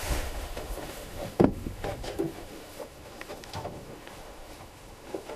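Crab drop-net rope being hauled hand over hand over the side of an aluminium boat, with wind buffeting the microphone and scattered knocks and rubbing against the hull; a sharp knock about one and a half seconds in is the loudest sound.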